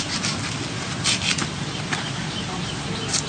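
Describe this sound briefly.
Knife cutting and shaving the husk off a large fresh bamboo shoot: irregular crisp strokes, about a dozen, some in quick pairs, over a faint steady background.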